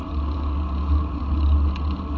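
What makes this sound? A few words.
wind noise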